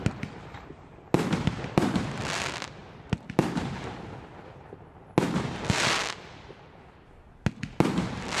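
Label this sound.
fireworks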